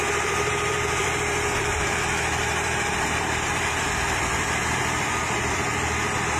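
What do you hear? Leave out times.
Diesel engine of a single-drum road roller running close by, low and steady.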